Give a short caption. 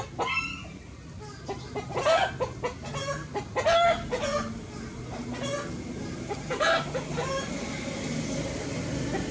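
Repeated short, pitched animal calls in irregular bouts, like clucking.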